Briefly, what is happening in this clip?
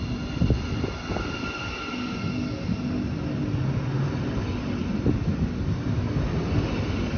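Train rolling slowly over the station tracks.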